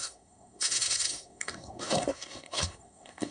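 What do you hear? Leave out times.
Handling of a glossy holographic vinyl pouch: crinkling and rustling of the plastic.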